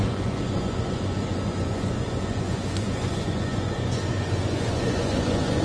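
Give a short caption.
Steady drone of running machinery.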